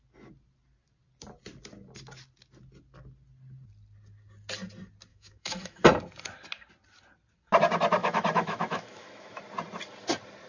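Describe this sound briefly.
Hand saw cutting through ash corner pieces glued onto a wooden box, trimming them flush in several bouts of fast back-and-forth strokes. Before the sawing starts there is fainter rubbing of sandpaper on wood.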